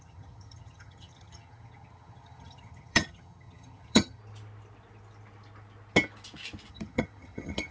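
Coffee pouring in a thin stream from a glass coffee-maker carafe into a ceramic mug, with sharp glass clinks about three and four seconds in. From about six seconds on come more clinks and knocks of the glass carafe being set back on the coffee maker, the loudest near the end.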